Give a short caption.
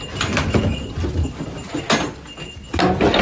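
Clicks and knocks of wooden stall gates and latches, with footsteps and rustling on wood shavings as people and goats move about a goat barn.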